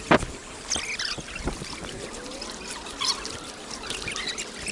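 Bare feet wading through shallow river water: faint, scattered splashing and trickling.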